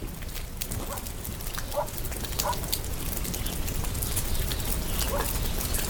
Vebron, France - Endless rain
Rain doesn't stop. I wait in a refuge, as it's lenghty, it's cold and I am soaked.
March 2015